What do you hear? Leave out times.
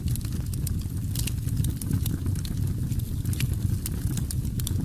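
Wood campfire crackling, with many irregular sharp pops and snaps over a steady low rumble.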